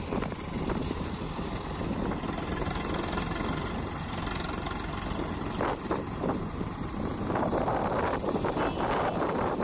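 Diesel tractor engines running steadily while a loader bucket tips earth into a tractor trolley, the pouring soil adding a rushing hiss over the engines in the second half.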